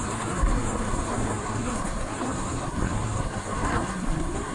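Yamaha outboard motor idling at low speed as the boat comes in to the dock: a steady, low rumble with no change in pitch.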